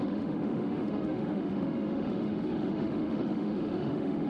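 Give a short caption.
Steady roar inside the cabin of a Boeing 737-800 rolling along the runway, the engine and rolling noise heard through the fuselage beside the wing.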